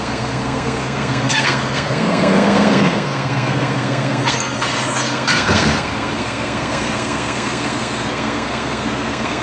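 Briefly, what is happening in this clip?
Automated side-loading recycling truck with a McNeilus body running steadily on its diesel engine while its hydraulic arm lifts and dumps curbside carts.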